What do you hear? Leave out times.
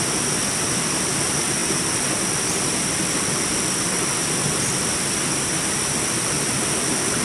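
Small jungle-stream rapids rushing steadily, with a continuous high-pitched insect chorus over the water.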